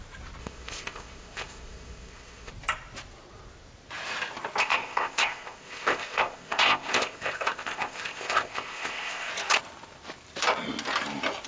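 Aluminium multi-position ladder being handled and reset from an A-frame to a straight ladder: a run of metallic clicks and clatters as its hinge locks and rungs are worked, with one sharp clack about nine and a half seconds in.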